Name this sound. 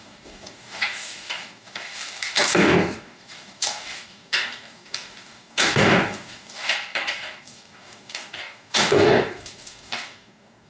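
bow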